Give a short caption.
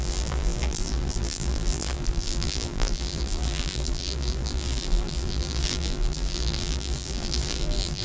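Fingertips rubbing, scratching and tapping directly on a wired earphone's inline microphone: a steady stream of close, crackly scratches and small clicks, with a low steady hum underneath.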